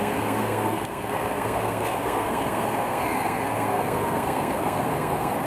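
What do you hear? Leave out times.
Steady rumble of vehicle engines and traffic, with a low hum that shifts pitch slightly.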